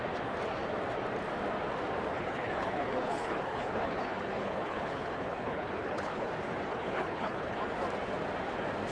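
Ballpark crowd chatter: a steady, even hum of many indistinct voices with no single sound standing out.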